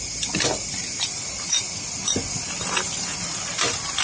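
Marinated pork pieces being mixed in a steel pot, with irregular sharp clicks and clinks against the metal, about seven in four seconds, the loudest near the end.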